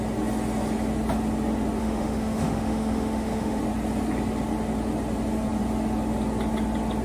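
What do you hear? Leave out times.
Microwave oven running.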